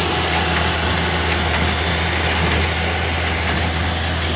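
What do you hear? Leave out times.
International Harvester tractor engine running steadily while pulling a working square hay baler.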